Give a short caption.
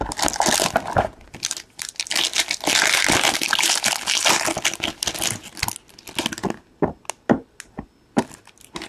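Cardboard trading-card box being opened and its packaging torn and crinkled, with scattered taps and clicks of handling.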